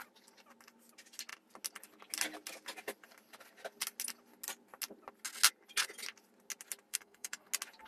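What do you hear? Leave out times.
Screws being driven by hand with a screwdriver into an MDF desktop: irregular metallic clicks and light rattles as the screwdriver turns and the screws and fittings are handled.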